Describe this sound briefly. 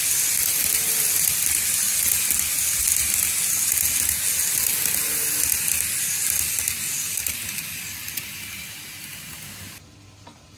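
TOMIX E231 series N-gauge model train running on its track: a steady rattle of wheels on the rails with many quick small clicks.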